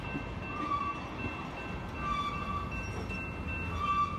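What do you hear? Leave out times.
Freight train of tank cars rolling slowly through a grade crossing with a steady low rumble.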